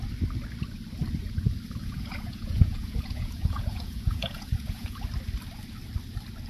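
Small choppy waves lapping and splashing against a rocky lake shore, with wind rumbling and buffeting on the microphone as frequent low thumps.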